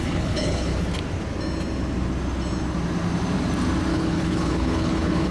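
2015 Volkswagen CC's 2.0-litre turbocharged four-cylinder idling steadily, with one sharp click about a third of half a second in as the hood release lever under the dash is pulled.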